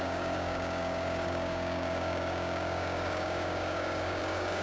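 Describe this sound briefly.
RPS Hawk 250's single-cylinder engine, breathing through a Keihin PWK30 carburettor and a de-catted CRF230 exhaust, running steadily at cruising speed under heavy wind noise on the handlebar-mounted camera.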